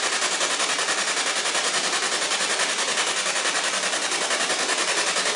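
Steady static hiss with a rapid, even flutter, pulsing many times a second.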